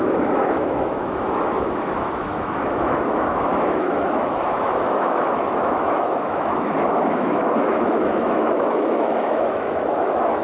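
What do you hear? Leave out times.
Jet engine noise from a Boeing 737-800 with CFM56-7B engines: a continuous roar that swells and eases.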